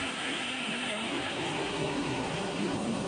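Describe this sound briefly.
Engines of a Boeing 737-800 at takeoff power, a steady jet engine noise with whining tones as the airliner rolls down the wet runway and lifts off.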